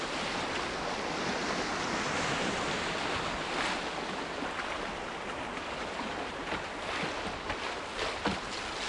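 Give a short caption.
Fast, muddy floodwater rushing and splashing around a canoe's bow.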